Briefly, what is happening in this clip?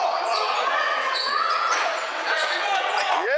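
Basketball game on a hardwood court: the ball bouncing on the floor and sneakers squeaking.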